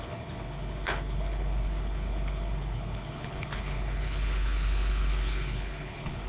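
Low background rumble and hum of the recording setup, swelling and fading every few seconds. A single sharp click comes about a second in, with a few faint ticks later.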